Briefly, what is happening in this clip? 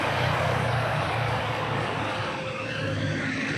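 Road traffic on a city avenue.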